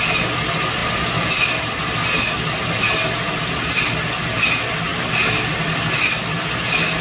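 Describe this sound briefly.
Biro Model 55 meat band saw running steadily, its blade cutting bone-in pork loin into chops.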